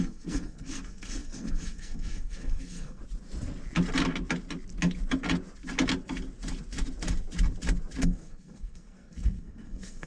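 Gloved hands working the white PVC drain trap under a kitchen sink: an uneven run of clicks and knocks of plastic pipe fittings being handled, busiest in the middle.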